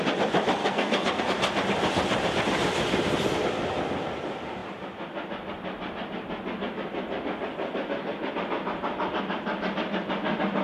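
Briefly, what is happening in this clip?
GWR Manor-class 4-6-0 steam locomotive 7822 Foxcote Manor working a short train, its exhaust beats coming in a fast, steady rhythm.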